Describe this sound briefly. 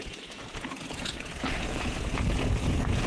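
Wind rushing over an action camera's microphone, mixed with a mountain bike's tyres rolling on a dirt trail. It starts quiet with a few clicks.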